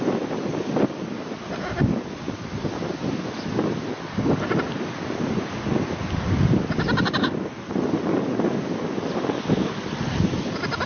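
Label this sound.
wind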